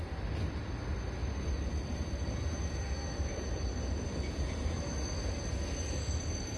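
Tram running along the track: a steady low rumble with a thin high whine above it.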